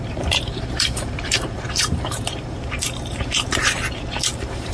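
A person chewing a mouthful of rice-bowl food close to the microphone, with irregular sharp, wet mouth clicks and smacks.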